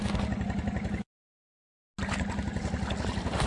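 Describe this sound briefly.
Water splashing as a child runs, swims and paddles through shallow river water, over a steady low hum.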